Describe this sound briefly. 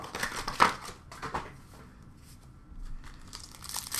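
Plastic and foil wrapping on a hockey card box and its packs crinkling and tearing in irregular rustles as the box is unwrapped and a pack is handled.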